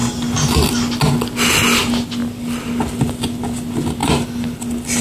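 Dogo Argentino puppy biting and chewing at the edge of a cardboard box: scattered sharp crunches and clicks of cardboard with a brief papery rustle, and a louder short sliding sound right at the end.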